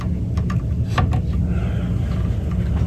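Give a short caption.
Multimeter test probes clicking and scraping lightly against solder points in a cassette deck's power supply.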